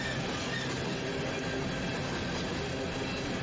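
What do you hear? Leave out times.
Coal train's open-top steel cars rolling steadily past at close range: continuous rumble and rattle of steel wheels on the rails.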